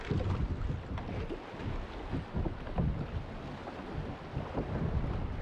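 Shallow river water rushing over rocks in riffles around a kayak. Wind buffets the microphone in irregular low thumps.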